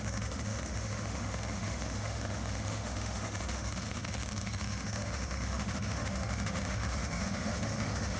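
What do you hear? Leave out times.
Two Top Fuel dragsters' supercharged nitromethane V8 engines idling at the starting line after their burnouts: a loud, steady, deep rumble that grows gradually louder.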